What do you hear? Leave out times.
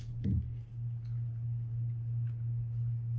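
Small clicks of a metal pick and the parts inside a Penn Spinfisher 750SSM spinning reel's jammed gearbox as they are pried at and handled.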